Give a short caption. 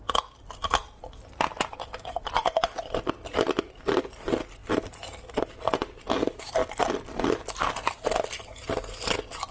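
A person biting and chewing hard, clear ice cubes: irregular crunches and cracks as the ice breaks between the teeth, coming in quick runs throughout.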